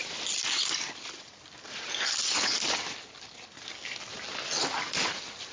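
Kale leaves rustling as they are snapped off their stems by hand, in three short bursts about two seconds apart.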